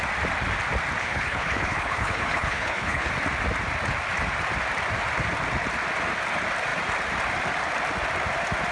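A large football-stadium crowd applauding steadily in a sustained ovation.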